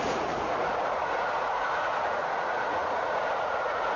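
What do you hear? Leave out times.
A steam-hauled excursion train, the LMS Princess Coronation Class Pacific Duchess of Sutherland with its coaches, approaching and passing at speed.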